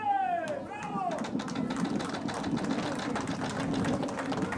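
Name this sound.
shout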